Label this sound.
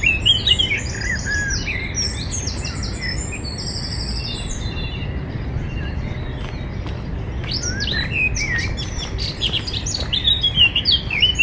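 songbird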